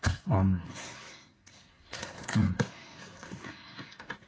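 Crunching and chewing a white cheddar cheese puff close to the microphone, with a sharp mouth click just after the start. Two short murmured vocal sounds come in under a second and again around two seconds in.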